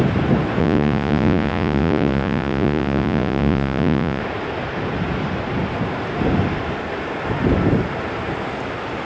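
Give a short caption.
Wind buffeting the microphone in irregular gusts over a steady wash of breaking surf.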